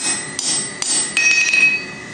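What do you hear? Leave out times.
Hammer striking hot steel on an anvil in quick runs of ringing blows with short pauses between them, drawing down the taper on a forged bottle opener.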